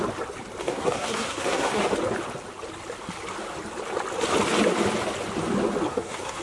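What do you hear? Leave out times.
Small sea waves lapping and washing against shoreline rocks.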